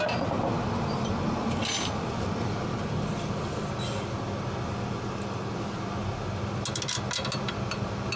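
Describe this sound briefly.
Metal clinks and knocks as a clutch disc and pressure plate are handled and set against the flywheel, over a steady low hum.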